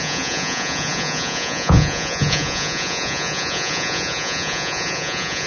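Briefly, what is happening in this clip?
Water running from a faucet-mounted PUR filter into a stainless steel kitchen sink, a steady splashing with two brief breaks, as the sink fills with soapy water. A few small clicks and knocks come before the water starts and after it stops.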